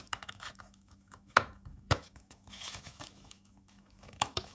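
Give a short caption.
Hard plastic housing of a mains hook-up cable connector being pushed and turned back together over its wired terminals: irregular plastic clicks and knocks with some rustling.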